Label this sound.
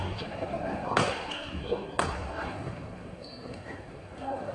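badminton racket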